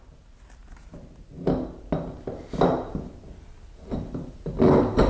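Scattered knocks and clinks as a mobility scooter wheel is handled and bumped against the hub's wheel posts while being lined up and pushed on, the loudest cluster near the end.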